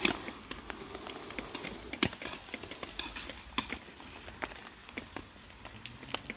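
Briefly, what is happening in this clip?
Hot oil bubbling hard as chips and onion rings deep-fry in a steel pot.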